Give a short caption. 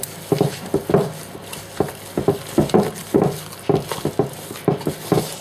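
Spatula folding a thick, crumbly lemon cake mixture in a mixing bowl.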